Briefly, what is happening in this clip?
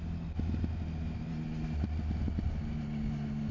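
Triumph Speed Triple's three-cylinder engine running on the move.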